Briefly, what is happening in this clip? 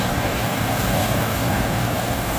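New Holland 8070 combine harvester running steadily while cutting and threshing rice: an even, continuous engine drone with machinery noise over it.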